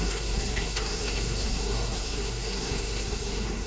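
Chopped onions sizzling steadily in hot oil in a frying pan, with a few faint crackles in the first second or so.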